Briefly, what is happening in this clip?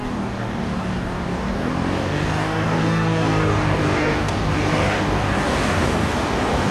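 Road traffic at a city junction: a steady rush of passing cars.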